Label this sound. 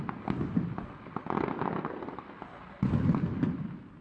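fireworks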